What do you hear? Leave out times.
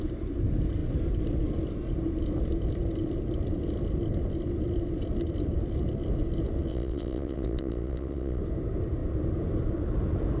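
Steady wind and road noise from riding a bicycle along city streets, with wind on the microphone and a few sharp clicks.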